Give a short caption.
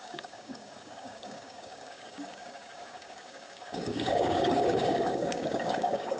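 Scuba diver breathing through a regulator underwater.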